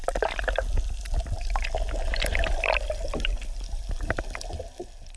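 Underwater sound picked up by a camera held beneath the surface: a steady low rumble of moving water with many irregular bubbly clicks and pops.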